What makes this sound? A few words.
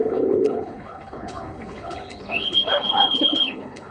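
pigeon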